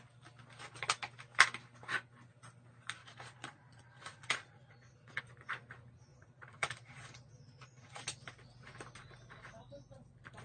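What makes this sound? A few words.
parts handling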